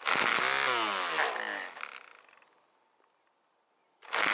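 Ryobi 18V cordless string trimmer, trigger squeezed to full speed and released twice. Each time the motor and line head whir up at once, then coast down with a falling whine, the second run starting near the end. Each start-stop cycle feeds out line, which the blade on the guard trims only when the head gets up to full speed.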